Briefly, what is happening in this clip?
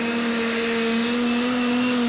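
Competition pulling tractor's engine held at full throttle under load during a pull.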